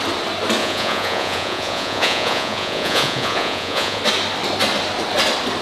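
A crowd of koi thrashing at the surface of a pond, a continuous rush of churned, splashing water with several sharper splashes scattered through it.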